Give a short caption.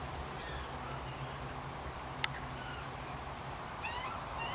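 Backyard birds calling with short, squeaky, meow-like chirps scattered throughout, over a low steady hum.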